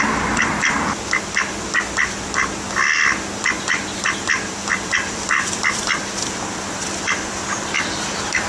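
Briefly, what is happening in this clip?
Mallard drake quacking.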